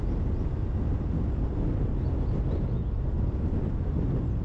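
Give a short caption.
A car driving slowly along a paved road, giving a steady low rumble of tyres and engine.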